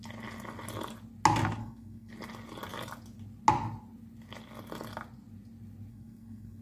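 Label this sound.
ladle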